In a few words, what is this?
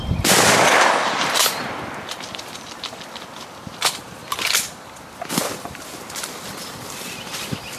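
shotgun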